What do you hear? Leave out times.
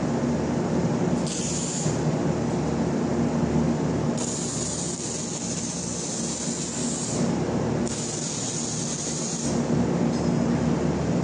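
Electric arc welding on steel frames.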